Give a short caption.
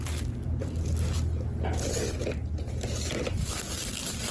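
Soft baked milk bread being pulled apart by hand.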